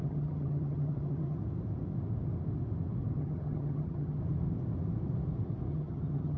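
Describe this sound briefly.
Boeing 777-200 cabin noise in flight, heard at a window seat beside the wing and its turbofan engine: a steady, deep rush of engine and airflow noise that does not change.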